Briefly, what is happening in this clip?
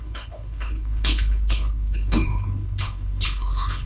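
Metal spoons and chopsticks clicking and scraping against bowls during a meal: irregular light clinks, a few ringing briefly, over a steady low hum.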